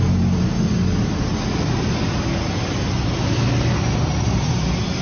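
Street traffic rumble: vehicle engines running steadily, low and continuous.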